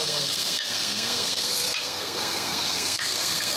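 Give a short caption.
Shami kebabs sizzling steadily in oil on a large flat iron tawa, with about four sharp clicks of a metal spatula against the griddle.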